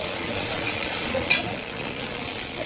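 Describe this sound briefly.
Steady workshop machine noise with a few sharp metallic clinks of cast metal pan handles being handled.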